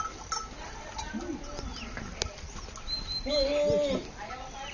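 Goats bleating: a shorter call about one and a half seconds in, and a louder, drawn-out bleat about three and a half seconds in. Small birds chirp now and then.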